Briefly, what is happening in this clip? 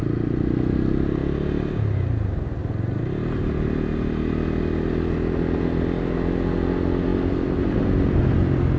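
Motorcycle engine heard while riding.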